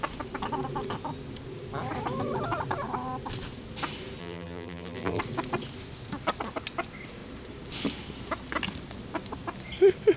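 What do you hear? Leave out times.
A flock of backyard hens clucking steadily as they forage, with scattered short clicks and a few brief higher calls.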